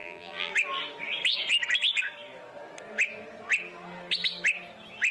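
Red-whiskered bulbuls calling: a string of short, sharp chirps, thickest in a quick cluster about two seconds in.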